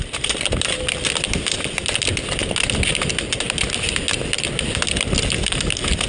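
Several skiers on roller skis double-poling away from a start: a dense, irregular clatter of ski-pole tips striking the asphalt over the noise of the wheels rolling, growing louder about half a second in as they pick up speed.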